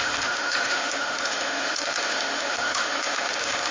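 A replacement radiator being worked into place in the front end of a Jeep Wrangler: irregular light clicks and knocks of its plastic tanks and frame against the mounts as it slides into its notches, over a steady hum.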